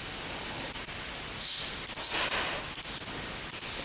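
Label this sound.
computer mouse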